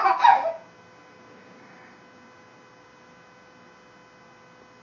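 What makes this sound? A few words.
toddler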